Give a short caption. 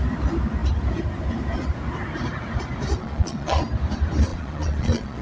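Diesel freight locomotives, a Ferromex EMD SD70ACe leading BNSF GE C44-9Ws, rolling slowly past with a steady deep engine rumble and the sound of steel wheels on rail.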